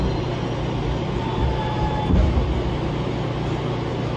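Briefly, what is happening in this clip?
Interior running sound of an Incheon Subway Line 1 train in a tunnel: a steady rumble of wheels on track, with faint wheel squeals.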